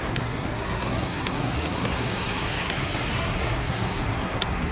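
Steady urban road-traffic noise with a low hum, broken by a few light, sharp clicks at uneven intervals.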